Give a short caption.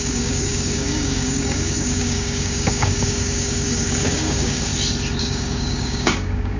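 A steady hiss with a few faint, sharp ticks scattered through it.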